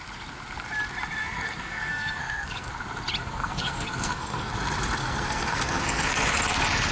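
Muddy water rushing down a narrow irrigation canal, a steady noisy rush with low rumble, swelling louder about five and a half seconds in. A short high tone sounds about half a second in.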